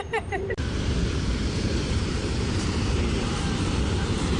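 Steady rushing roar of a river pouring over a low dam, starting abruptly just under a second in.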